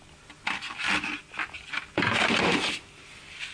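Moulded plastic tray rubbing and scraping against a cardboard box as it is handled and set back in. There are a few short scrapes, then a louder one lasting nearly a second about two seconds in.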